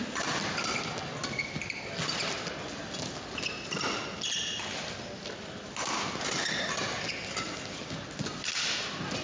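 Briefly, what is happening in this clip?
Badminton rally: sharp racket hits on the shuttlecock at irregular intervals, with short squeaks of court shoes on the mat between them.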